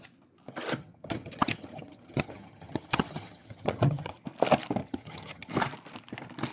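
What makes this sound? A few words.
wrapper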